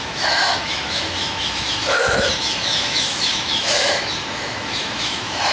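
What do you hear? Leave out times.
A man sneezing in a fit of repeated sneezes.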